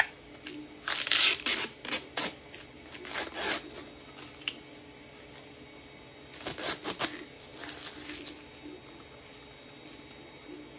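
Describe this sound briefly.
Handling noise of a metal SSD caddy and small plastic parts being fitted into a server's slim optical drive bay: rubbing, scraping and clicking in irregular bursts, with quiet gaps between.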